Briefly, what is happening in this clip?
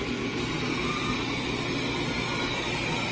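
Wyze robot vacuum running as it manoeuvres back to its charging dock.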